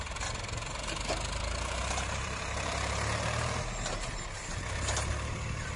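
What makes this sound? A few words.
tractor engine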